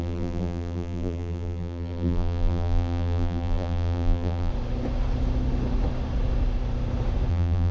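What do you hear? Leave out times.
Mercedes-Benz G-Class off-roader's engine pulling slowly up steep ramps: a steady hum.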